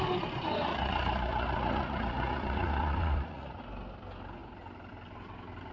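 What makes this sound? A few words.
tractor engine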